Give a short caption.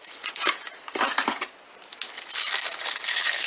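A 1994 Flair baseball card pack being torn open and its wrapper crinkled and handled.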